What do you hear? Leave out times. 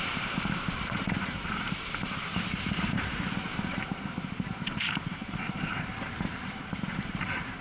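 E-bike riding along a town street.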